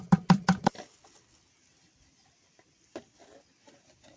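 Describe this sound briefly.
A metal scoop digging and scraping lime out of a plastic barrel, in an irregular run of scrapes and knocks.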